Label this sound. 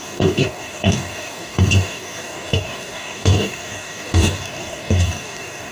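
stirring utensil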